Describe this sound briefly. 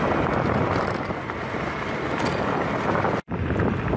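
Wind buffeting the microphone over a steady motorbike engine and road noise while riding.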